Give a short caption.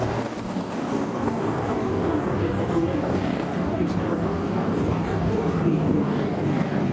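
Several Bomber-class stock car engines running and revving around a short oval track, their pitch rising and falling as they lap.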